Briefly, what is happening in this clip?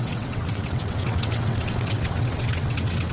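Moderate rain pattering steadily in a dense spray of drops.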